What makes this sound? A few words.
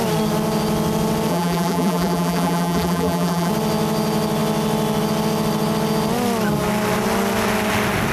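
drone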